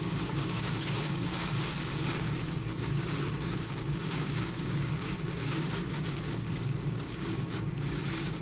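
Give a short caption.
Metal spoon clinking against a pan and a stone counter.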